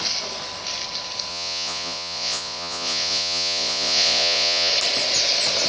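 Outdoor ambience from a video soundtrack played through an iPad Air's built-in speaker: a hiss that grows louder, with faint ticks and a few short high chirps.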